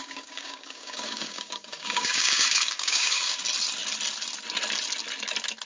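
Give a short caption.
Wet, moly-coated copper-jacketed rifle bullets pouring out of a plastic powder container into a plastic colander.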